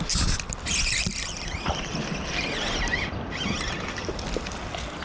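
Fishing with a spinning rod and reel: a quick swish of the rod for a hookset about a third of a second in, a sharp click a second later, then about two seconds of rattling, splashy noise as the reel is cranked with a fish on, over light wind on the microphone.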